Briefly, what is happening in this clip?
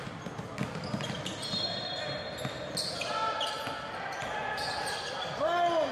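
Live sound of a basketball game in a gym: the ball bouncing on the hardwood court, sneakers squeaking, and background voices of players and spectators.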